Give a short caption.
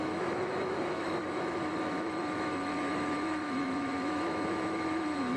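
Brushless electric motor and propeller of an RC foam plane heard from its onboard camera in flight, running steadily with the pitch wandering up and down as the throttle changes, over a haze of noise.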